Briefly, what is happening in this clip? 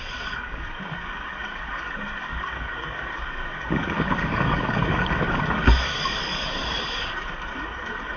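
Scuba diver breathing through a regulator underwater.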